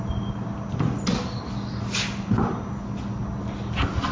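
Panels of a flat-pack drawer box being fitted together and set down on a wooden tabletop: a handful of sharp wooden knocks and clicks, the loudest about two seconds in, over a faint steady hum.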